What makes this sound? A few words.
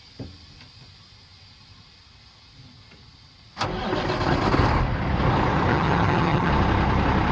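diesel engine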